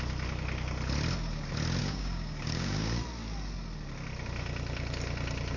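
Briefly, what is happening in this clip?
Heavy vehicle's diesel engine running.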